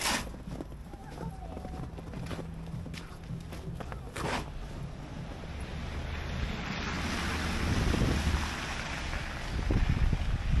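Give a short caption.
Footsteps through snow on a city sidewalk.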